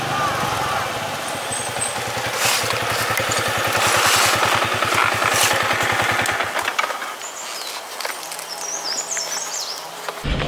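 A motorcycle engine running with an even, rapid low beat, then cutting off abruptly about seven seconds in.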